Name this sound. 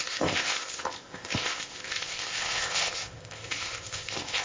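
parchment paper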